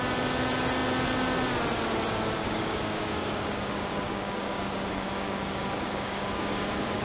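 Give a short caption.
Motor and propeller of a fixed-wing FPV model plane heard through its onboard camera, a steady whine over constant wind rush.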